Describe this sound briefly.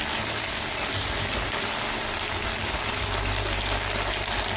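Leunca and tauco stir-fry sizzling steadily in a frying pan as its sauce simmers and the water cooks down.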